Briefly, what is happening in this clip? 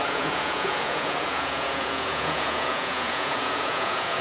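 Blade SR electric RC helicopter in flight: a steady high motor-and-gear whine over the whoosh of its wooden main rotor blades.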